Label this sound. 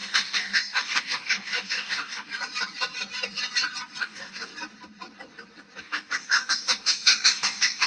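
train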